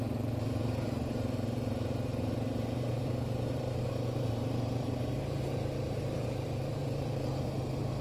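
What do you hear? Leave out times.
Single-cylinder ATV engine running at a steady trail-riding pace, heard from the machine itself as a loud, even drone.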